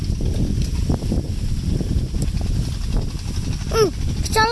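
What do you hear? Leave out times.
Single-cylinder diesel engine of a two-wheel walking tractor running steadily with a fast, even firing beat while it pulls a loaded trailer.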